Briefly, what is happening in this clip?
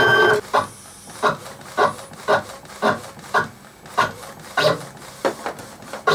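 Epson Stylus Photo R1900 converted to a direct-to-garment printer.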